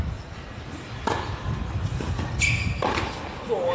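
Tennis ball struck by rackets and bouncing on a hard court during a rally. There is a sharp pop about a second in, a brief high-pitched squeal near the middle, and another sharp pop about three seconds in.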